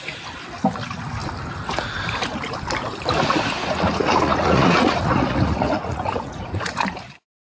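Small lake waves lapping and sloshing against a shelf of shore ice, with gurgling and little splashes, louder in the second half, cutting off suddenly near the end.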